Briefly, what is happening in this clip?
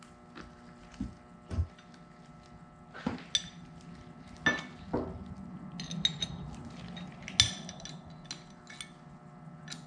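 Scattered metal clinks and knocks as a wrench and steel hydraulic fittings are handled on a workbench while a fitting is fitted to a hydraulic cylinder.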